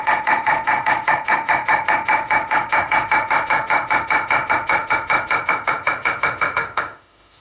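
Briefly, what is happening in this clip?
Kitchen knife slicing peeled potatoes into thin rounds on an end-grain wooden cutting board.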